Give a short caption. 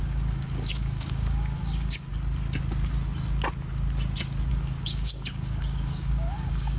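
Macaques feeding on bananas: scattered clicks and rustles of handling and chewing, with a few short, squeaky rising-and-falling calls, over a steady low hum.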